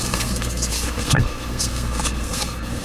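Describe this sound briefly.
Trading cards being handled and sorted by hand: faint sliding and tapping of card on card.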